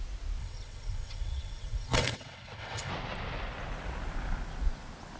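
A single 12-gauge shotgun blast from a Mossberg Shockwave firing 2¾-inch 00 buckshot, about two seconds in, followed by an echo that dies away over the next couple of seconds.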